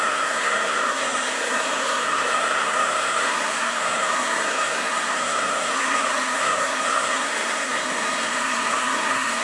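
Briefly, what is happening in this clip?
Harbor Freight 7x12 mini metal lathe running steadily with a whine, spinning a wooden cup blank.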